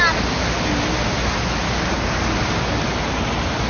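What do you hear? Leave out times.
Wind buffeting the microphone: a steady rushing noise with a low rumble.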